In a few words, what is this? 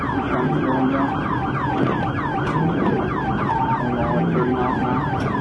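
police siren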